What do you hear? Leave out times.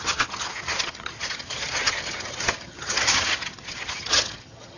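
Thin Bible pages being turned and leafed through: a run of irregular papery rustles and flicks.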